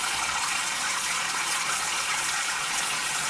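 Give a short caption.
Water falling in thin streams from a tabletop rain fountain's cloud and splashing into the shallow pool below: a steady, even hiss of falling water.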